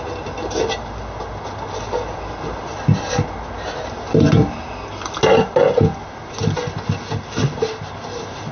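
Knocks and clunks as the decade resistance box's front panel and switch assembly is handled and fitted back toward its metal case: a couple of light knocks, then the loudest ones about four and a half and five and a half seconds in, followed by scattered smaller taps.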